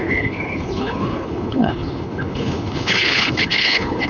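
Domestic cat giving a short meow about a second in. Near the end, loud close rustling as something brushes the microphone.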